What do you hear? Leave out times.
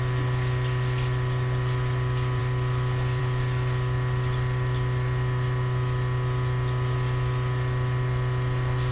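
Steady electric motor hum with several constant overtones, over a continuous hiss of moving water, without change throughout.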